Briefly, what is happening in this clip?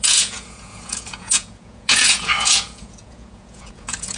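Small plastic and metal tape-measure parts being handled and set down on a wooden board: scattered clicks and clacks.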